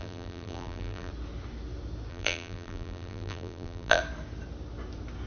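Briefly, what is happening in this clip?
Spoon clinking and scraping against a large measuring cup while a thick, creamy mixture is scooped out in spoonfuls.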